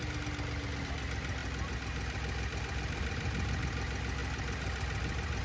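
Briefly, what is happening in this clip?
Continental IO-520-BB air-cooled six-cylinder engine of a 1949 Ryan Navion running steadily at low speed on its first run after installation, its propeller turning.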